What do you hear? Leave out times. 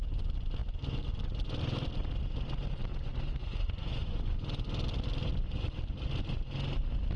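Classic motorcycle engine running steadily at road speed, mixed with road and wind noise.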